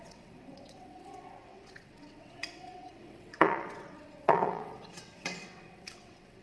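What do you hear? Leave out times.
Eating watery panta bhat by hand from a steel plate: wet squishing and dripping of rice and water, chewing and mouth sounds, and light clinks on the steel plate.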